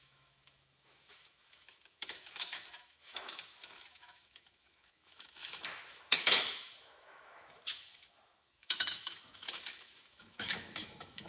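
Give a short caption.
Cylinder block of a Kawasaki KZ400 engine being worked loose and lifted off the crankcase: scattered metal clinks, knocks and scrapes.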